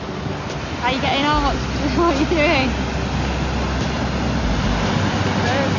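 Surf breaking and washing up the beach, with wind buffeting the microphone. Two short pitched calls come between about a half and two and a half seconds in.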